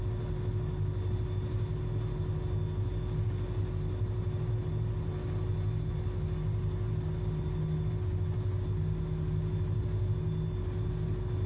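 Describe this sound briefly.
EMD SD40-2 diesel-electric locomotive running steadily, heard from its cab: the 16-cylinder two-stroke engine's heavy low rumble, with a thin steady whine over it as the locomotive rolls along the track.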